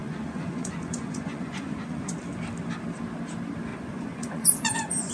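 Miniature poodle puppies at play: light toenail ticks on a hard floor, then a short, high-pitched yelp about four and a half seconds in, followed by a couple of brief squeaky sounds.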